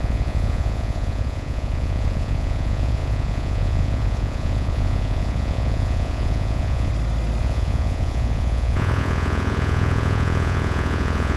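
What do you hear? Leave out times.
Wheat threshing machine running steadily with a low engine drone.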